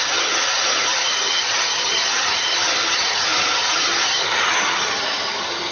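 Corded angle grinder sharpening the steel blade of an Ariens Razor 21 push mower: a steady, loud grinding. About four seconds in it is switched off and the motor winds down with a falling whine.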